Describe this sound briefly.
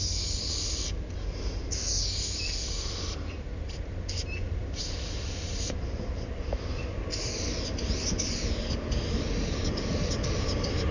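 Aerosol spray can of copper chrome graffiti paint hissing in a series of short bursts with pauses between, as lines are sprayed onto a wall. A steady low rumble sits underneath.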